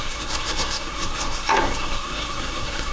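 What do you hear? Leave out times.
Light scratching of a marking tool drawn along a long steel straightedge across the face of a wooden timber, with a few sharp clicks and taps as the rule is set down and moved.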